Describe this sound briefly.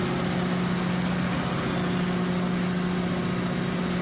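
Cummins LTA turbocharged diesel generator set running steadily at its governed speed, with an even engine note. It is warming up after a front main seal replacement, run to get hot for the oil change and to check the new seal for leaks.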